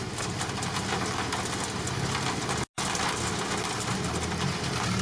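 Engines of off-road 4x4s idling steadily, with rain falling. The sound drops out for an instant a little past the middle, and the engine hum grows stronger near the end.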